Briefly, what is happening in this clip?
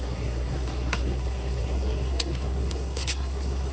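A few light metallic clicks and clinks as the new float hinge pin is pushed into a 1957 Johnson 7.5 hp outboard carburetor, over a steady low hum that swells and fades.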